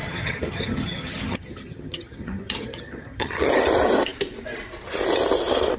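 A person slurping seafood kalguksu noodles from a bowl: two long, loud slurps, the first starting about halfway through and the second near the end.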